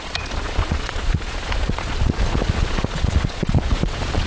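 Pea-sized hail falling, the pellets striking close by in a dense, irregular stream of sharp little ticks.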